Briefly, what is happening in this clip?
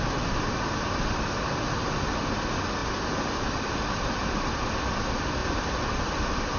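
Steady, even cabin noise of a car driving slowly in city traffic, picked up by a dashcam microphone inside the car.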